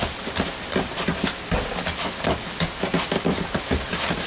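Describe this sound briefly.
Hands rounding a ball of soft bread dough on a countertop: faint, irregular soft knocks and pats as the dough is pressed and turned against the counter.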